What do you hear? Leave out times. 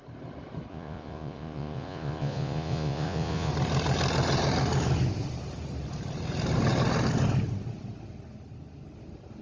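Class 37 diesel locomotives with English Electric V12 engines hauling a railhead treatment train.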